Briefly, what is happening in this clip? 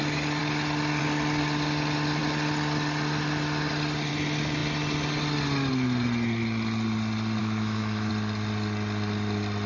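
1956 Gale Buccaneer 12 hp two-cylinder two-stroke outboard running under way at a steady speed.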